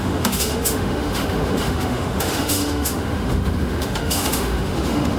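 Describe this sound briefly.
Ship-to-shore container crane heard from inside the operator's cab as the trolley carries the spreader out over the ship and lowers it into a container cell.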